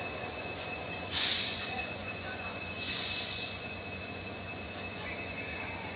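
Crickets chirping steadily at night: a continuous high-pitched trill with a second call pulsing about three times a second. Two brief hissing surges come about one and three seconds in.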